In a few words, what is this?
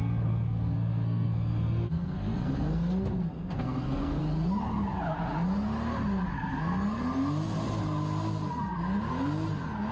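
drift car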